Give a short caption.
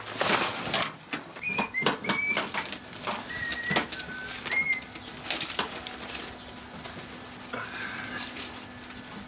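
Cicadas buzzing with a steady fast pulse over a low engine rumble that swells.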